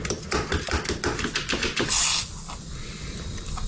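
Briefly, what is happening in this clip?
Hand tools and bolts clinking and clicking in irregular bursts as bolts are worked loose around an ATV's engine and frame, with some ratchet-like clicking.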